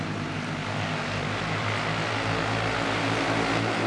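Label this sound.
kart engine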